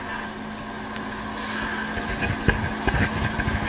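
A Livescribe smartpen scratching and tapping on paper as it writes, picked up close by the pen's own microphone. The writing noises start about halfway through, over a steady low hum.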